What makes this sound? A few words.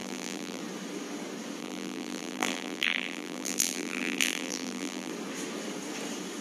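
knocks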